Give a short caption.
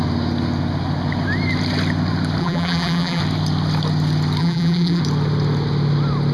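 A steady low engine drone, unchanging throughout, with a couple of faint short chirps over it.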